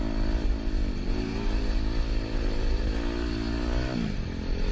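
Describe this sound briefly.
Dirt bike engine running under the rider, revving up and easing off with the throttle so its pitch rises and falls several times.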